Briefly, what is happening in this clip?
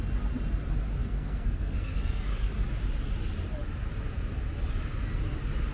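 Street traffic going by, a steady low rumble of cars.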